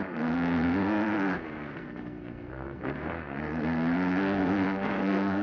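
Dirt bike engine heard from on board, running at high revs, easing off about a second in, then accelerating again and holding high revs until near the end.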